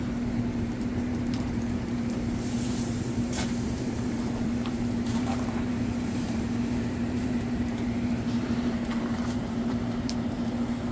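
Steady motor hum of a running electric box fan over a low noise bed, with a few faint crackles from the wood fire under meat grilling on the grate.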